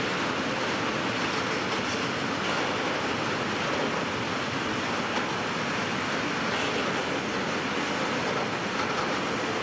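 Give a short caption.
Freight train of tank wagons rolling steadily past, its steel wheels running and clattering over the rails.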